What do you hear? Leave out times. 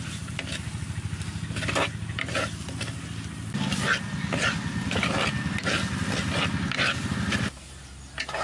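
A spoon stirring and scraping spices frying in a clay pot, with repeated scrapes and light sizzling.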